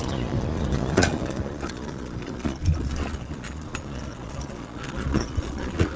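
A bicycle being handled and ridden: scattered clicks and rattles from the bike and its basket over a steady low rumble.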